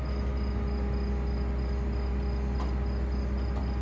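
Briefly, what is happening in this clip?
Diesel engine of the Scania 113 crane truck running steadily to drive the crane's hydraulics while it lifts the ball mill: a constant low drone with a hum. Crickets chirp steadily behind it.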